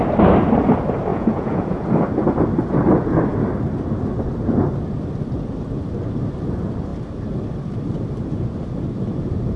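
A thunderclap cracking and rumbling, loudest at the start and fading out about four and a half seconds in, with steady rain under it that carries on alone afterwards.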